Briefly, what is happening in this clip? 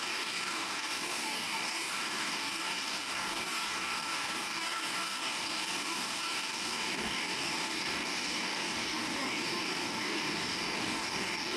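Large sawmill band saw running steadily while ripping a long wooden plank along its length, a constant noise with faint whining tones over it.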